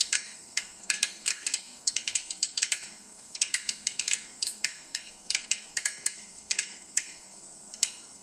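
Mustard seeds popping in hot oil: a rapid, irregular crackle of sharp pops that thins out to a few scattered ones near the end, a sign the oil is hot enough for tempering.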